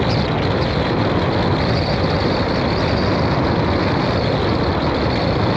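Car driving steadily along an asphalt road: even tyre and wind noise, with a constant high hiss running through it.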